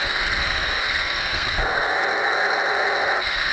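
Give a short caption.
Taigen Tiger 1 metal RC tank driving: a steady high whine from its electric drive motors and gearboxes, with irregular low knocks and rattles from the running gear.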